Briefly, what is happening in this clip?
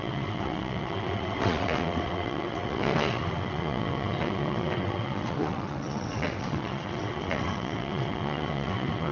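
Changi Airport Skytrain, a driverless people mover, running along its guideway, heard from inside the car: a steady hum and rumble with an even whine over it. A few sharp clicks or knocks come through.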